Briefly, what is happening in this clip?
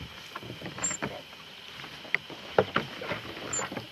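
Garden pressure sprayer being worked over potato plants: irregular clicks, knocks and sloshing as the lance is moved from plant to plant, over a faint steady hiss.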